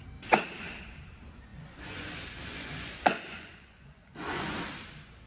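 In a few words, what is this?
slide hammer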